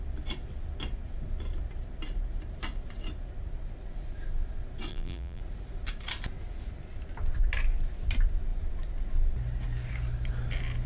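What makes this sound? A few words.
handling noise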